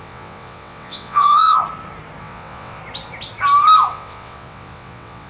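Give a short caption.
Male Asian koel singing its 'ko-el' call.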